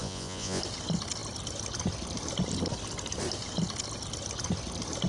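Spring water trickling from the end of a rusty metal pipe and splashing onto wet ground, with many small splashes. It cuts off suddenly near the end.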